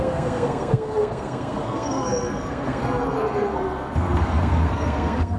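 Hiroshima Electric Railway 3800-series articulated tram drawing into a stop, its traction motors whining in a falling pitch as it slows over a steady rumble of wheels. About three and a half seconds in, a louder low rumble takes over.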